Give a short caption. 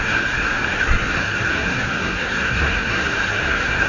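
Waterfall and fast stream water rushing over rocks around the waders.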